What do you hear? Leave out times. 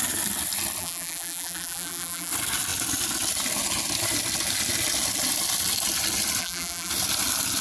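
Garden hose stream splashing steadily into the pooled water in a plastic septic distribution box. This is a flow test, the water draining from the box out to the leach-field pipes.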